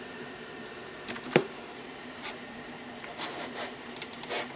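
Sharp clicks of a computer mouse and keyboard over the steady hum of a running Amiga 2000: one click a little under one and a half seconds in, then a quick run of clicks near the end.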